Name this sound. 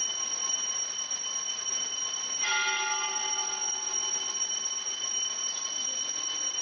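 bell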